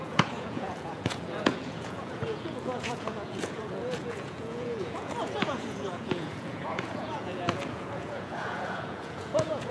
New York, NY, USA - Volleyball match in Evergreen Park, Queens
Sounds from a volleyball match in Evergreen Park, Queens.
United States, 2 May 2022